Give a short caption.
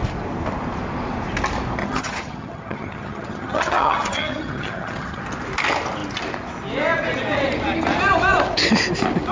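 Dek hockey play: sticks clacking on the ball and the plastic rink surface, with scattered sharp knocks, under spectators' chatter.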